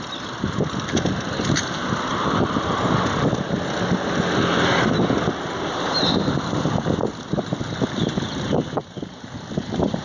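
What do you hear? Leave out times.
Mountain bike rolling over cobblestones.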